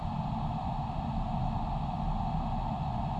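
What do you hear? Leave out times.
Steady rushing noise of airflow and engines inside an airliner's flight deck on approach, with a low rumble beneath.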